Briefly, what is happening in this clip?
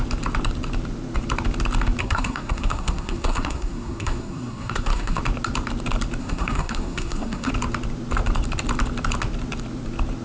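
Fast typing on a kbdfans D84 v2 mechanical keyboard with lubed and filmed Durock Dolphin silent linear switches, Durock stabilizers and PBT Cherry-profile keycaps.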